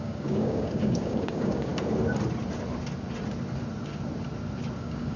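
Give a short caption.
Passenger train running at speed, heard from inside the carriage.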